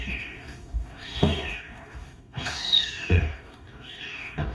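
Kittens mewing: four high-pitched cries that rise and fall, spaced about a second and a half apart.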